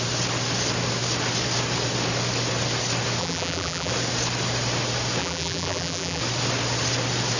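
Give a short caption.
Pencil painting machine running.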